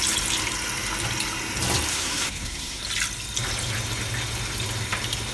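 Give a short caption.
Water running into a steel sink onto chicken livers in a stainless mesh colander as they are rinsed by hand.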